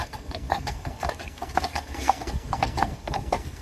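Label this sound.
horse hooves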